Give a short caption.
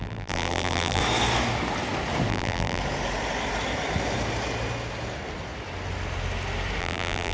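Steady low rumble of idling heavy diesel engines under a broad outdoor noise.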